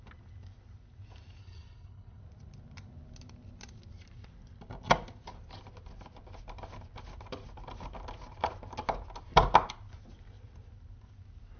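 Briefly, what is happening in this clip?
Small hand screwdriver driving small screws into a 3D-printed plastic enclosure, with the plastic parts handled between screws: scattered irregular clicks and taps, a few louder knocks, over a steady low hum.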